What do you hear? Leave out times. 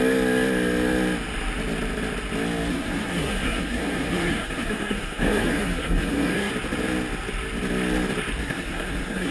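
Dirt bike engine being ridden hard.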